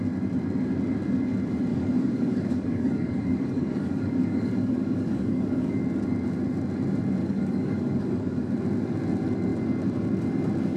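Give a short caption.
Boeing 767-400's twin jet engines at takeoff power, heard inside the passenger cabin during the takeoff roll: a steady, loud, deep rumble with a faint high whine above it.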